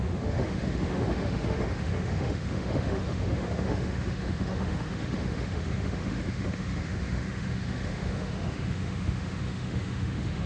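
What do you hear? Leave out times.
Outrigger boat's engine running steadily under way, a constant low drone with the rush of water and wind.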